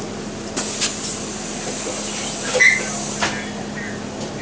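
An unrefurbished bus's cooling fan running with a steady, even hum, heard from inside the bus. Short knocks and clatters from the bus interior break in, the loudest a little under three seconds in.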